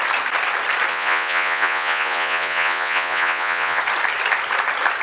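Audience applause from a large crowd, steady and sustained, dense clapping from many hands, at the close of a talk.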